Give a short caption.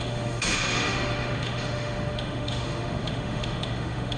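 Geiger counter ratemeter clicking irregularly through its speaker as it counts radiation from radioactive display items.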